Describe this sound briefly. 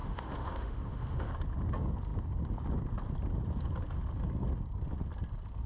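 Mountain bike descending dry, rocky singletrack at speed.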